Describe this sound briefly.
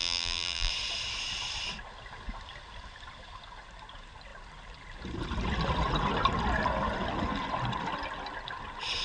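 Scuba regulator breathing underwater.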